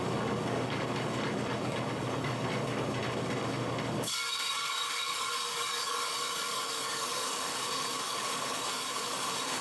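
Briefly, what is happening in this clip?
Table saw converted for metal, with a 1725 RPM motor and pulleys slowing its 10-inch Oshlun metal-cutting blade to about 1300 RPM, dry-cutting thick steel plate.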